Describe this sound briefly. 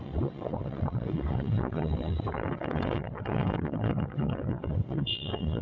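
Road and engine noise from a moving vehicle in town traffic, with wind buffeting the microphone.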